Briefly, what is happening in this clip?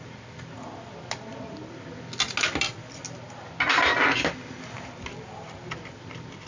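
Hands and small tools working on a phone's bare frame: intermittent scraping and rubbing as a toothbrush scrubs old adhesive off, broken by scattered sharp knocks and clicks.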